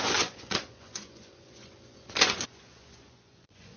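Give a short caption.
Crinkling of a plastic bag and dry rustling of dried deodeok root slices being laid into a glass bowl. The sound comes in bursts.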